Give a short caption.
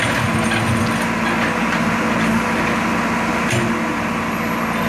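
JCB 3DX backhoe loader's Kirloskar diesel engine running under load while the backhoe arm digs, its note rising and falling with the work, over a steady high hum. Scattered knocks and scrapes come from the bucket working soil and stones.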